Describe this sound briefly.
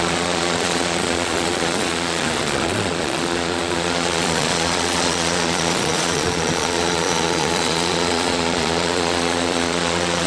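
Vehicle engine running steadily over a constant rush of road and wind noise.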